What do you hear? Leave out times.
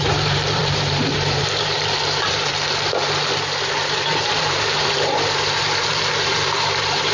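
Chopped tomatoes sizzling in hot oil with onions in a steel pot.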